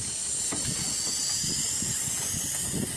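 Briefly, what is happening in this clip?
Steady hiss of wind and moving water around a paddled boat, with wind rumbling on the microphone and a few faint taps.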